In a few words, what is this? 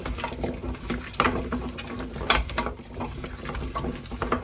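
stirring pot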